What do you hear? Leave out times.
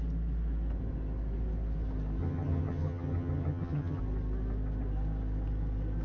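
New Holland Kobelco E50.2 mini excavator's diesel engine running steadily as the machine works.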